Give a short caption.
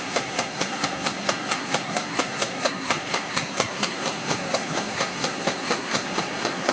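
Truck-mounted knuckle-boom crane running as it lifts a load.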